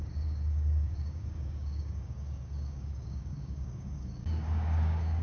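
Crickets chirping faintly in an even, repeating rhythm over a steady low rumble; a rustling sets in about four and a half seconds in.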